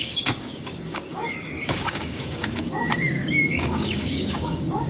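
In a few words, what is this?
rugby ball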